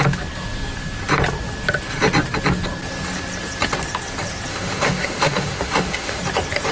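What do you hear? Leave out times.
Wood chisel pushed by hand, paring the inside of a mortise: irregular short scraping cuts and sharp clicks as shavings break away, a few of them louder cracks. A faint steady high tone runs underneath.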